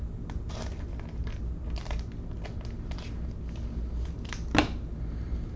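Scattered small clicks and rustles of handling, with one sharper click about four and a half seconds in, over a low steady hum.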